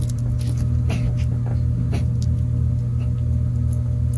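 Grease being worked by hand into a car's front wheel bearing: scattered soft, sticky clicks and smacks of fingers and grease against the bearing, over a steady low hum.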